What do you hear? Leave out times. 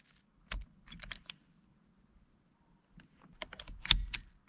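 Seat belt latch plate clicking into the driver's buckle of a 2004 Honda Civic and being released, over and over.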